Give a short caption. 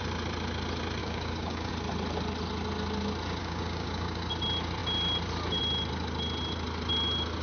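Komatsu forklift's engine running steadily as it is manoeuvred, a constant low hum.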